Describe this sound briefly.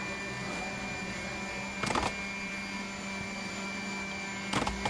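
Electric power tool motor running steadily with a faint high whine.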